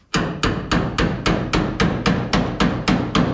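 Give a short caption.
Ball-peen hammer striking the sheet-steel rocker flange of a 1957–58 Plymouth, bending the metal back down.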